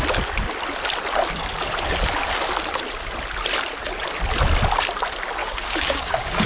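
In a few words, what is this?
river water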